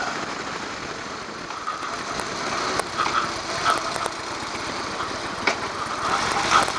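2016 Harley-Davidson Low Rider S's V-twin engine, fitted with slip-on mufflers, running steadily as the bike rolls along at low speed.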